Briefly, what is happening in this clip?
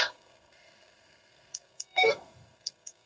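Baofeng UV-5R handheld radio's keypad beeping as its buttons are pressed.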